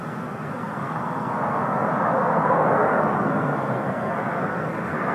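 Distant jet engine noise of an F-15E Strike Eagle on approach to land, a steady rushing that swells to a peak about two and a half seconds in and then eases slightly.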